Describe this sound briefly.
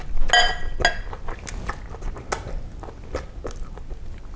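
Mouth sounds of eating a vegetable-noodle salad.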